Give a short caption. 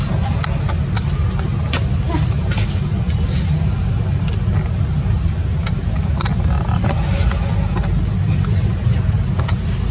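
Steady low outdoor rumble, with about a dozen short sharp clicks scattered through it.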